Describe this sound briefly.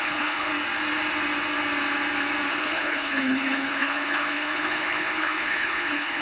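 FPV quadcopter's electric motors and propellers whining, the pitch rising and falling with the throttle.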